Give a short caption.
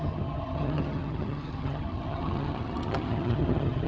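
Wind buffeting the microphone and the rolling rumble of a mountain bike riding down a trail, with a faint humming tone that slowly rises in pitch.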